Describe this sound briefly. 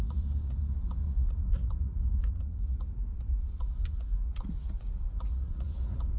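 In-cabin sound of a Skoda Scala with the 1.5 TSI four-cylinder turbo petrol engine driving on a wet road. A steady low rumble of engine and tyre noise runs throughout.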